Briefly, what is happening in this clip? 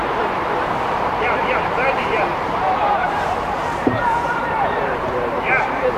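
Indistinct shouts and chatter of players across an outdoor football pitch over a steady background hum.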